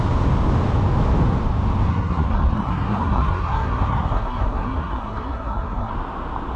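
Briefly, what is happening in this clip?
A car being driven on the road, with steady tyre and road noise and wind rush over the microphone.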